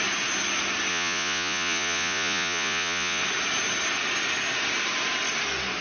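Benchtop table saw running, ripping a pallet board along the fence. Near the end the motor is switched off and its whine falls as the blade spins down.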